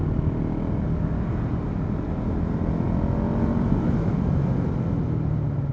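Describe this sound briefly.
KTM motorcycle engine heard from on board with wind rush.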